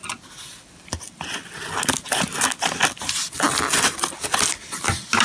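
Taped cardboard shipping box being opened: packing tape and cardboard tearing and scraping, with irregular crackles and sharp clicks.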